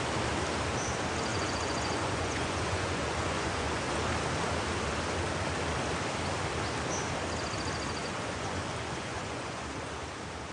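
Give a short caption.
Fast-flowing creek rushing over rocks: a steady hiss of running water.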